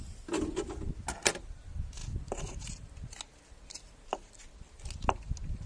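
Thin clear plastic bottle being handled and turned against a wooden tabletop: scattered sharp clicks and crinkles of the plastic, about half a dozen, over a low rumble.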